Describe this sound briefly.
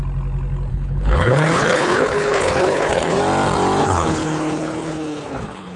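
A Dodge Charger's engine idles.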